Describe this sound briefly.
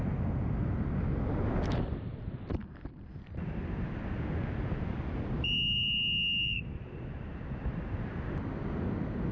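Whitewater rapids rushing around a kayak, with wind buffeting the microphone.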